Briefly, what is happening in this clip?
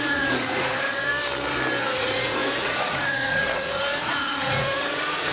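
Nitro glow engine and rotor of an Outrage Velocity radio-controlled helicopter spooling up on the ground.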